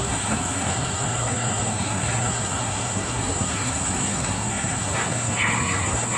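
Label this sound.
outdoor ambience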